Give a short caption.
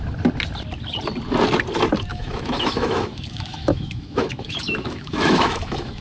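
Knocks and rustles from handling fishing line and net in a wooden boat, scattered irregularly over a steady low rumble of wind and water.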